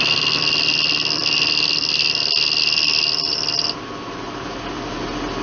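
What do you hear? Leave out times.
End mill on a milling machine cutting a metal part on a light 20-thousandths depth pass, with a loud, high-pitched ringing squeal from the cut over the machine's running.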